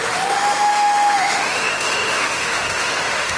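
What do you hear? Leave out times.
Theatre audience applauding, a dense steady clatter of many hands clapping.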